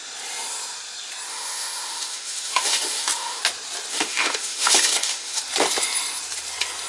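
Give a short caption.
Refrigerant hoses and brass hose fittings being handled and shifted by a gloved hand.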